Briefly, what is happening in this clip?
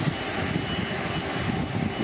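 Turbofan engines of a Bombardier CRJ regional jet landing and rolling out on the runway.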